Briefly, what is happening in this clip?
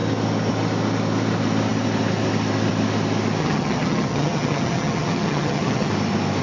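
Single-engine light plane's piston engine and propeller droning steadily, heard from inside the cockpit during the landing approach.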